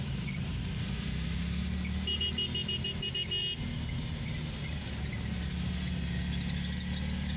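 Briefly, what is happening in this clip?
City traffic heard from inside a moving car: the car's engine runs steadily.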